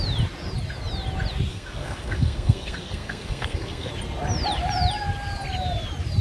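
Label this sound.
birds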